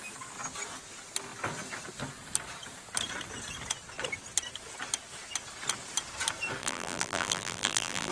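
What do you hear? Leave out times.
Horse-drawn side-delivery bar hay rake being pulled through cut hay, its tine reel and gearing rattling with many sharp, irregular clicks.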